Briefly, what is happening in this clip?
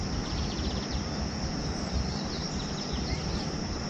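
Outdoor rural ambience: a steady high-pitched insect chorus, cricket-like, with a few faint bird chirps over a low, even background rumble.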